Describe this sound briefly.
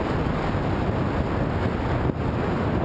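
Steady wind rush on the microphone of a camera mounted on a moving motorcycle, with road noise underneath.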